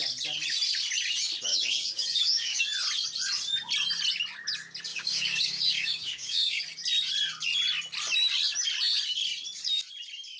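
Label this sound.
starling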